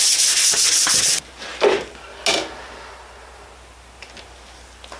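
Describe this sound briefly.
Paintbrush strokes spreading marine varnish on wood, the bristles scraping and rubbing over the boards.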